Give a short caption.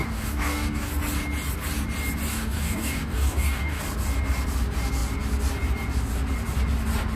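Oil finish being rubbed by hand into the surface of a Japanese elm slab.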